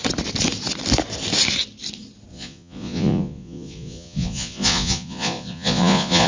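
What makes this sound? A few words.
packaging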